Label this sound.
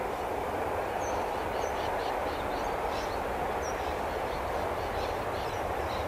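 train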